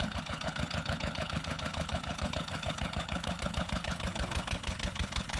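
Old Petter diesel engine running with an even beat of firing thuds, about seven or eight a second, getting louder over the last couple of seconds.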